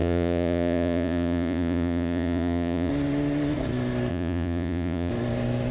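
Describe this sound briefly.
Motorcycle engine under way, its revs rising and falling.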